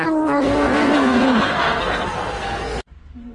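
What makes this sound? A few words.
cat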